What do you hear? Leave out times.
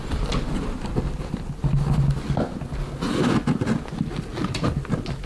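Dogs panting and sniffing while pawing at a paper-wrapped gift box, with irregular scratches and taps on the cardboard.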